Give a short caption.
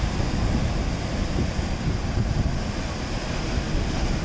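Wind buffeting the microphone in a steady low rumble, over the even wash of sea surf on the rocks.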